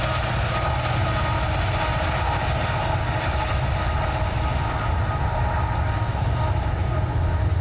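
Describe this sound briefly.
BNSF double-stack container train rolling past at close range.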